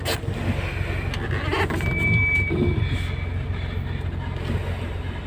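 Toyota Alphard moving slowly, heard from inside the cabin as a steady low hum, with a short high squeak about two seconds in.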